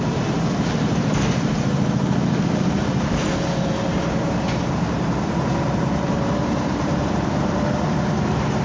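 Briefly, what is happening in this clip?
MAN Lion's City G articulated bus with a CNG engine and ZF Ecolife automatic gearbox, heard from inside the cabin: idling steadily.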